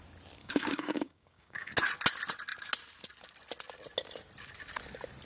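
Hard-shell firefighter helmet kicked across paving stones: a loud scuffing hit about a second in, then a string of hard clattering knocks and scrapes as the helmet bounces along the stones.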